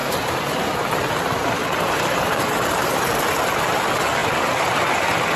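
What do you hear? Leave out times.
Gauge one live-steam model locomotive and its train of freight cars running past on the track.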